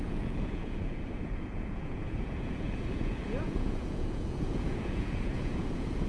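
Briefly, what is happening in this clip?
Wind rushing over the camera microphone in flight under a tandem paraglider.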